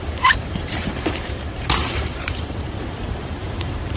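Someone moving through dry leaf litter and fallen palm fronds: a brief squeak about half a second in, a sharp snap about two seconds in, and a few lighter crackles.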